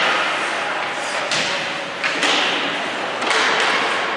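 Youth ice hockey game sounds in an arena: sharp knocks and thuds of puck, sticks and boards, three of them about a second apart in the middle, over a steady wash of rink and crowd noise.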